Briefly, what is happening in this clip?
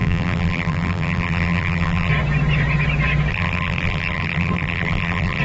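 A flock of common redshanks keeps up a continuous chatter of many short, overlapping calls, over a steady low hum.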